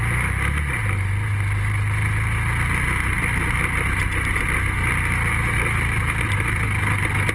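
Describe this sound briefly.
2008 Kawasaki KFX450R quad's single-cylinder four-stroke engine, heard from a camera mounted on the quad's rear, running under throttle in sand.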